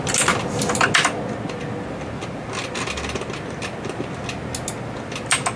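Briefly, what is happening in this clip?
Computer keyboard and mouse clicking in short clusters with quiet gaps between.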